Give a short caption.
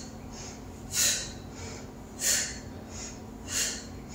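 A woman's breathing in time with side crunches.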